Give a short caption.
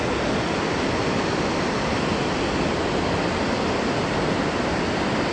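Water spilling over a low-head dam and churning below it: a steady, unbroken rush of white water.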